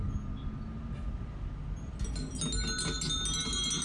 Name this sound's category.
Soundscapes > Urban